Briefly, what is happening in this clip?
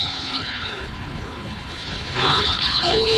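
Whale calls recorded underwater.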